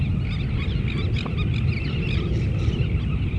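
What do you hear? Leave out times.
A flock of birds calling and chattering continuously, many short calls overlapping, over a steady low rumble.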